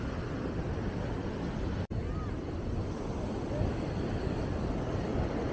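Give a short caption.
Surf washing onto a sandy beach, with wind rumbling on the microphone, as a steady noise.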